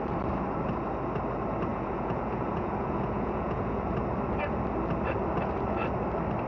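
Volvo FH16 700 truck driving down the road: steady engine and tyre noise, with one sharp click about halfway through and two fainter clicks soon after.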